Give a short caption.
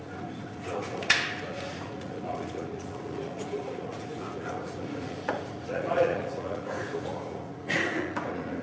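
Darts striking a bristle dartboard.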